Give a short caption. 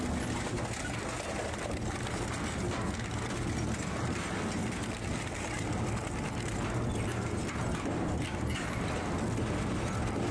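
Twin-shaft shredder's toothed cutter discs crushing and tearing scrap, including framed panels, a bicycle wheel and wire. The result is a continuous dense grinding full of cracks and snaps over a steady low hum.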